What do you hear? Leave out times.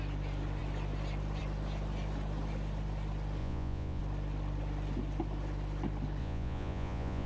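A small fishing boat's engine running steadily, with water washing along the hull.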